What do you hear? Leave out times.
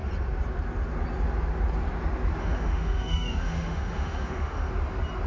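Freight train's goods wagons rolling steadily over a concrete railway bridge, a continuous rumble of wheels on rails.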